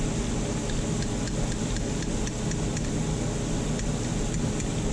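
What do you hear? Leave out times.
Deep fryer running: a steady hiss with a low hum under it, without a break.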